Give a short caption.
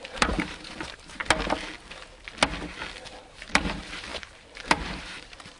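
Leveraxe lever axe striking a log held in a tyre, with the log splitting each time.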